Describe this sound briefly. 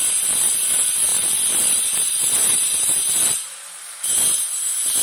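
Hand-held angle grinder cutting and grinding a stone strip: a steady high-pitched motor whine under a harsh grinding rasp.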